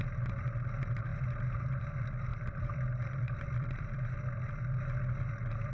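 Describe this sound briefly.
Steady rumble of wind and mountain-bike tyres rolling over a dirt and gravel track, picked up by a GoPro HERO 3 carried on the riding cyclist, with faint ticks from gravel and the bike.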